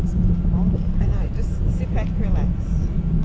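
Steady low rumble of wind buffeting the camera's microphone on a parasail high above the water, with faint, unclear voices from the riders now and then.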